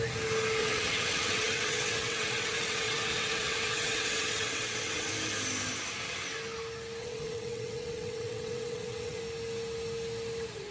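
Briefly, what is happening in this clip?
Miter saw motor spinning up to a steady whine.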